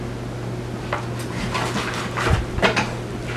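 A few soft rustles and light knocks as a paperback picture book is handled and turned back around, over a steady low electrical hum in a quiet room.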